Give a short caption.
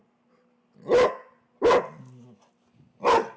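Rottweiler barking at a frog.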